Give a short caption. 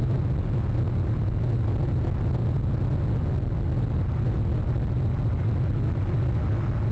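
Steady low rumbling noise of wind and rain on an outdoor webcam's microphone, unchanging throughout.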